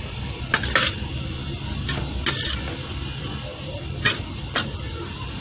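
Stainless-steel bowl clinking sharply about six times at irregular intervals as ragi flour, grated coconut and sugar are stirred in it, over a low steady hum.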